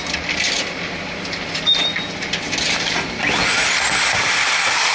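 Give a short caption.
Commercial vacuum cleaner.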